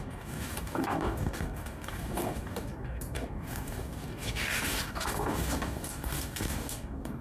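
Pages of a picture book being turned by hand: faint paper rustling and brushing, louder about a second in and again around four and a half to six and a half seconds in.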